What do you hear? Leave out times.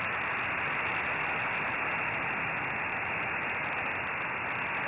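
Steady shortwave static heard through an AM receiver tuned to 15476 kHz, an even hiss with nothing above about 3 kHz; the weak LRA 36 broadcast has faded down into the noise.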